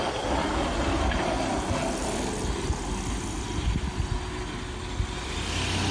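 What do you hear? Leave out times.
Hi-rail pickup truck running along railroad track on its rail guide wheels.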